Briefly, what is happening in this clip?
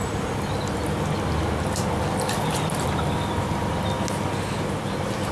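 Shallow river water trickling and lapping steadily.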